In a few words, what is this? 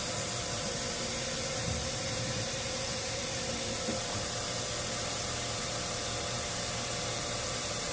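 machinery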